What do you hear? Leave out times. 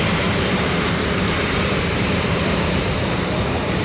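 Wide-body jet airliner's engines running at high power close by.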